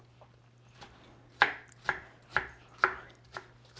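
Kitchen knife dicing radishes on a cutting board: a run of sharp knocks about two a second, starting about one and a half seconds in.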